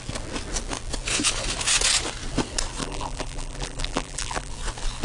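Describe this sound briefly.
Close-miked crunching and chewing of crumbly frozen purple ice, in many irregular crackling bites. A low steady hum runs underneath.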